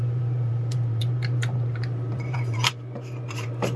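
Sharp clicks and taps of lithium batteries and the plastic battery chamber of a Zhiyun Crane 2 gimbal handle being handled and fitted, about eight in all, the loudest about three seconds in. A steady low hum runs underneath.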